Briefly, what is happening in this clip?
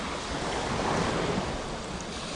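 Small sea waves washing around the shoreline, a steady wash of surf with some wind rumble on the microphone.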